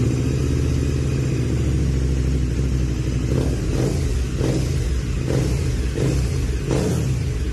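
KTM 1290 Super Duke GT's V-twin running through an Arrow Race-Tech titanium slip-on exhaust: a steady idle at first, then short throttle blips about once a second from about halfway in.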